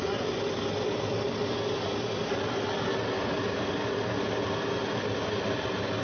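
Handheld gas blowtorch burning with a loud, steady rushing flame and a steady hum while it heats a small piece of jewellery on a charcoal bed.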